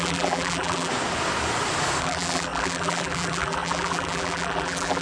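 Steady outdoor road-traffic noise with a low hum, and a couple of short clicks near the end.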